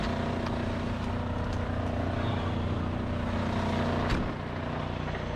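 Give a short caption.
Crane truck's diesel engine running steadily.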